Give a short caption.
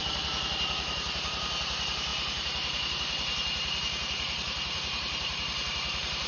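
Band sawmill running and its blade sawing a teak log lengthwise: a steady machine hum with a constant high whine on top.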